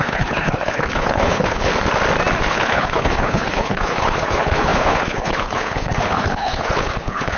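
A string of firecrackers going off in a rapid, unbroken crackle, with a crowd shouting and cheering over it.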